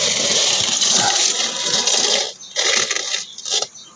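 Handling noise of loose bonsai training wire being gathered up: a couple of seconds of rustling with light metallic clinking, then a few scattered clicks.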